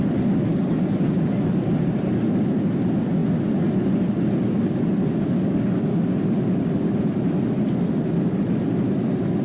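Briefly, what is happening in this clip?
Airliner cabin noise as the plane rolls along the ground: a loud, steady rumble of engines and airframe.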